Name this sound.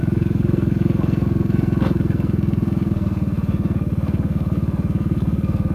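motorcycle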